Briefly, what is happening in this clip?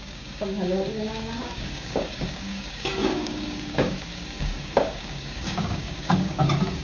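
Stir-frying in a stainless steel wok: vegetables and pork sizzle in oil while a metal spatula scrapes and knocks against the pan, with sharp clacks scattered through.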